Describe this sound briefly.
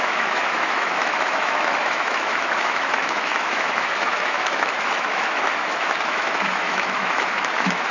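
A large audience applauding steadily.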